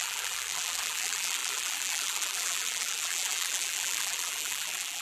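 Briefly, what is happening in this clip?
Model train running on the layout's track: a steady hissing rattle of wheels and motor.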